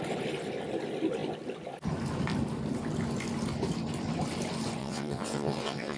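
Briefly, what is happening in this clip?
Churning, rushing pool water driven by a tethered jet ski's pump jet.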